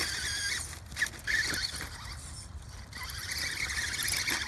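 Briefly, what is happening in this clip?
Small electric RC rock crawler whining as it crawls over rocks: the high motor-and-gear whine rises and falls with the throttle.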